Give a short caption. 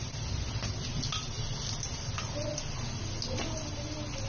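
Hot oil sizzling in a pan as broken dried red chillies fry in a mustard-seed and fenugreek tempering. Frequent sharp crackles and pops from the mustard seeds run through it, a few louder ones among them.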